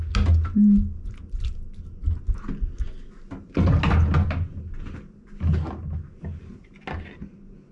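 A metal spoon knocking and scraping against a glass dish while pickled chicken feet are mixed, with several sharp knocks and dull thumps spread through.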